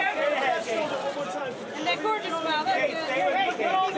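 Overlapping chatter of several voices: press photographers calling out at once, none clearly heard.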